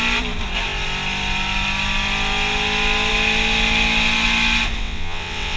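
Turbocharged Scion FR-S flat-four engine pulling hard under acceleration, heard from inside the cabin, its pitch climbing steadily. It breaks and drops at a gear change about half a second in, climbs again, then drops off about four and a half seconds in.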